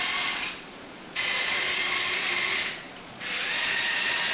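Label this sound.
toy motor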